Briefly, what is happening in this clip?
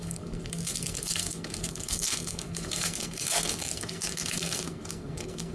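Foil trading-card packs being torn open, the wrappers crinkling as cards are pulled out and handled.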